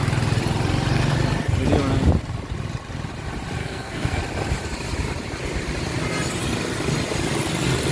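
Small motorcycle engine running steadily at low road speed, with traffic and road noise around it. It eases off about two and a half seconds in and picks up again towards the end.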